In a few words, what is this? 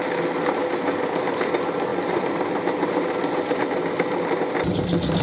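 meat grinder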